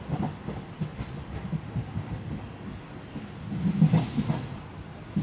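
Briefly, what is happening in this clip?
Running Indian Railways locomotive heard from inside its cab: a steady low rumble with irregular knocks as the wheels clatter over rail joints and points.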